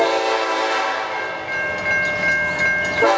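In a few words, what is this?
train horn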